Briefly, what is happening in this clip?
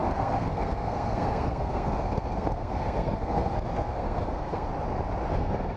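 Yamaha WR supermoto motorcycle's single-cylinder engine running while riding a dirt track, mixed with wind rush and rumble on the microphone.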